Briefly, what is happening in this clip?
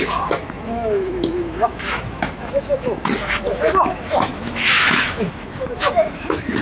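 Tennis balls struck by racquets during a doubles rally.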